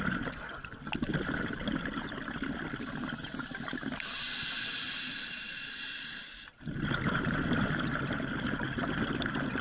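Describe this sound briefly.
Scuba diver breathing through a regulator underwater.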